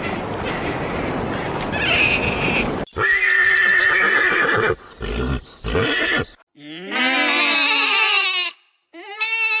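A high, held animal call a few seconds in, then a horse whinnying with a falling, wavering pitch about seven seconds in, and a sheep starting to bleat near the end.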